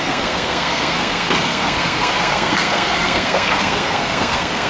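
Steady hiss of background noise with a few faint clicks.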